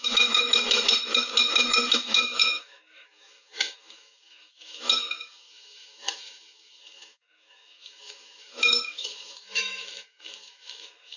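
Wire whisk clinking rapidly against a metal bowl, about five or six ringing strikes a second for a couple of seconds, as heavy cream is whipped. Then a few separate metal clinks, and soft scraping near the end as a palette knife spreads the cream.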